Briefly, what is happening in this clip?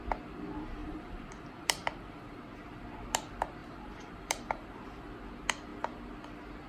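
Push buttons on a handheld Mach3 CNC pendant (MPG control box) clicking as a thumb presses them: short, sharp clicks at irregular intervals, some in quick pairs, over a steady low hum.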